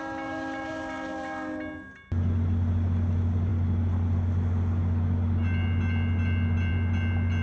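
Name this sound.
crossing bell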